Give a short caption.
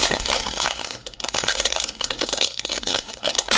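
Plastic trading-card packaging crinkling and tearing as it is handled and opened.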